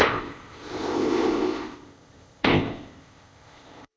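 Handling noises on a wooden set: a sharp knock at the start and another just after, a longer rustling scrape through the middle, and a third sharp knock about two and a half seconds in, like a drawer or door being opened and shut.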